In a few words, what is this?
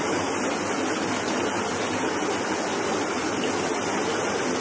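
stream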